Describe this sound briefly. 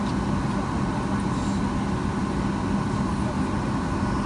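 Steady cabin noise inside a Boeing 757-200 on the ground after landing.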